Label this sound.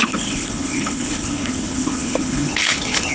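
firewood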